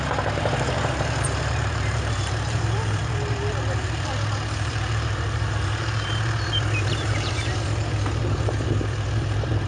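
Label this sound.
drag car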